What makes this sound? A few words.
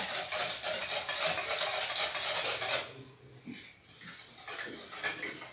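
whisk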